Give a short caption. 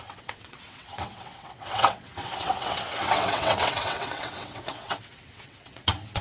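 Fresh cement render on a brick wall being rubbed and scraped smooth, a scratchy gritty rubbing.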